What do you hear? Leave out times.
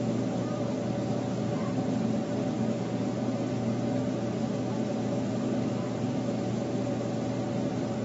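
Steady indoor background hum with an even hiss and a faint steady tone, unchanging throughout.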